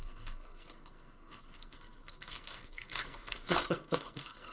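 Foil wrapper of a Panini Prizm trading-card pack crinkling while the cards are slid out and handled: irregular rustles and small clicks, busiest about three seconds in.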